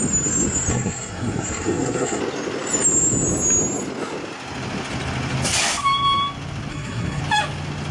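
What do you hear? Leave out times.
A flatbed tow truck's diesel engine running as the truck pulls up.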